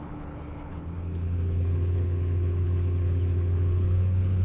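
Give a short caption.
Diesel farm machinery engine running steadily, heard from inside the cab.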